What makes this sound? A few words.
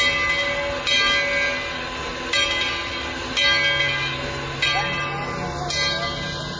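steam locomotive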